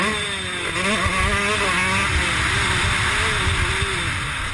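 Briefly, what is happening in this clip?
2012 KTM 150 SX single-cylinder two-stroke motocross engine under hard riding.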